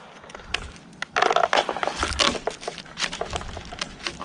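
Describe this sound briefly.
Husqvarna T540iXP battery chainsaw cutting through a pine trunk: a high electric whine that sags and wavers in pitch as the chain loads in the cut.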